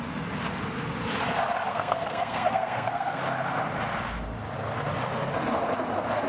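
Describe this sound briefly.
2015 Subaru WRX STI's turbocharged flat-four revving hard, its note rising and falling again and again as the car is powerslid, with tyres skidding on loose gravel. Some passages are heard from the roadside and some from inside the cabin.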